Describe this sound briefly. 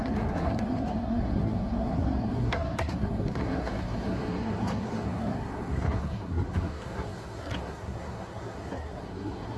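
A rear-loader garbage truck's engine and hydraulics run with a steady pitched hum, which drops away and glides back up in pitch several times as the cart tippers and packer are worked. Scattered bangs and knocks come from carts and trash hitting the hopper.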